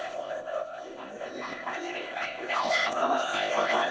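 Several people talking over one another in a room, an indistinct chatter of overlapping voices that grows louder about three seconds in.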